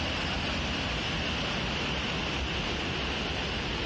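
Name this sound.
sluice water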